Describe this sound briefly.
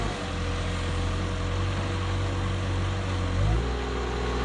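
Caterpillar 242B skid-steer loader's diesel engine running steadily as the machine drives and turns. Its pitch shifts several times.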